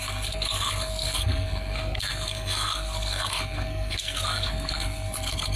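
Freezer frost being bitten off and chewed, irregular crunching with a few sharp bites: one at the start, one about two seconds in and one about four seconds in.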